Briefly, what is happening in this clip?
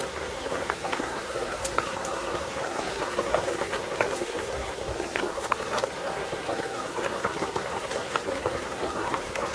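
Fish curry with potatoes and ridge gourd boiling in a kadai, with a steady crackle of popping bubbles.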